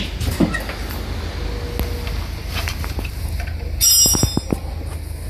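Small clicks and knocks from handling a replacement fuel pressure regulator and tools under a car's hood. About four seconds in comes a bright metallic clink that rings, followed by a quick run of ticks, over a steady low hum.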